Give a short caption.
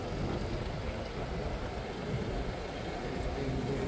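Golf cart driving along a paved cart path.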